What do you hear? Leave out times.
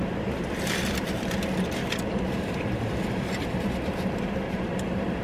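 Steady low hum inside a parked car, with close-up chewing and scattered crinkles and clicks from a foil-wrapped gyro being handled.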